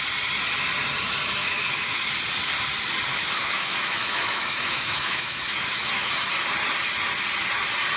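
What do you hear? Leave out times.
Pressure washer spraying a high-pressure water jet onto stainless steel kitchen equipment, blasting off a coat of grease: a loud, steady hiss.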